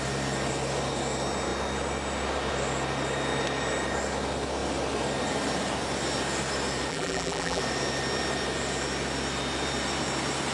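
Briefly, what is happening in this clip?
Aircraft engines droning at a steady level: a constant low hum with a few steady tones over an even wash of rushing noise.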